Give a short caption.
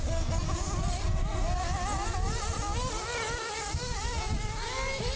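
Several nitro-engined RC off-road buggies racing, their small glow-fuel two-stroke engines buzzing at high pitch and revving up and down as they accelerate and brake around the track.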